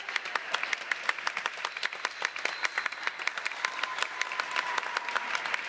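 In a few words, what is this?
applause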